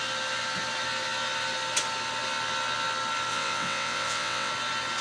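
Electric motor of a toy hauler's powered bed lift running steadily with a whine of several steady tones, raising the stacked beds toward the ceiling. A faint click about one and a half seconds in.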